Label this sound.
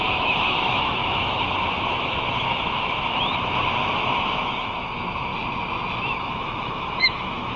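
osprey chick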